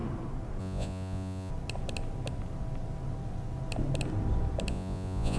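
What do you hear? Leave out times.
Laptop keyboard typing: soft, irregular key clicks over faint room tone.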